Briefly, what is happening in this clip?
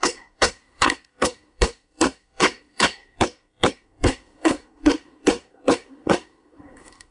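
A machete used as a hammer, striking a nail into split-bamboo slats: two single knocks.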